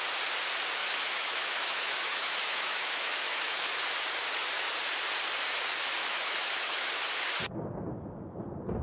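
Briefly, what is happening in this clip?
Hailstorm pelting down in a dense, steady roar of hiss.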